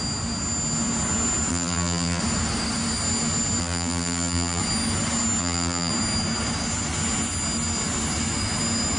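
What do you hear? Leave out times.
Jet dragster turbine engines running at the starting line: a steady loud rumble with high whistling whines.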